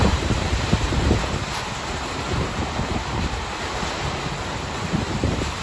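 Monsoon thunderstorm: strong wind driving heavy rain in a steady rushing hiss, with gusts buffeting the microphone in low rumbles near the start and again near the end.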